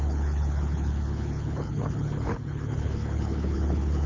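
Sportfishing boat's engines running steadily under way while trolling, a loud low drone over the rush of the wake.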